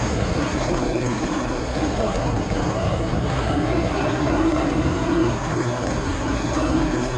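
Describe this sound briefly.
Onboard sound of a winged 410 sprint car's methanol-fuelled V8 at racing speed on dirt. The engine pitch dips and climbs again as the throttle comes off and back on through the turns.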